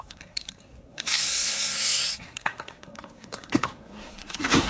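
A hissing burst of noise lasting about a second, which starts and stops abruptly, followed by a few short sharp knocks.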